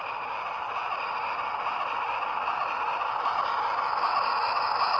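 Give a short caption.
Sound decoder of an HO scale Union Pacific Challenger steam locomotive model playing its steam exhaust through the model's small speaker as it runs, a hissing, rustling sound that grows steadily louder.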